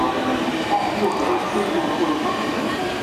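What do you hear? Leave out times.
Station platform sound: a train running nearby, steady and continuous, with people's voices mixed in.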